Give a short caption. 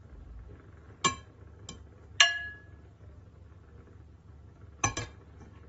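Serving utensil clinking against a glass baking dish and a ceramic plate as food is lifted and served.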